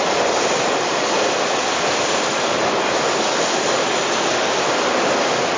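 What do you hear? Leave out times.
Hanshin 5001-type 'blue-body' electric local train running past along a station platform: a steady rumble of wheels on the rails, with a faint steady hum from the train in the later part.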